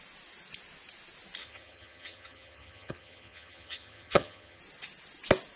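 Machete chopping into a green palm stalk to cut out the palm heart: a few light taps, then four sharp chops in the second half, roughly one a second.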